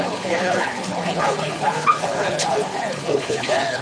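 Leashed police apprehension dogs whining and yipping excitedly, with one loud short cry about two seconds in, over crowd chatter.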